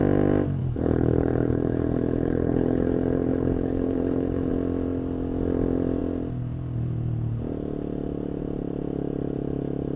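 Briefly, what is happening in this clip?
Honda CB150R's single-cylinder engine running at riding speed, with wind noise on the microphone.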